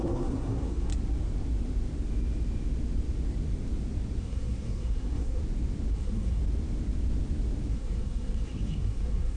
Opatje selo - Lokvica, 5291 Miren, Slovenia - Elk rut
Elk rutting. Lom Uši Pro, AB stereo array 50cm apart.
Slovenija, 4 September 2020, 15:31